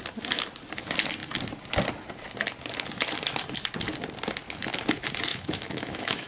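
Glossy gift-wrapping paper on a box crinkling and tearing as a small child's fingers pick and pull at it: a dense run of quick, uneven crackles and rustles with short rips.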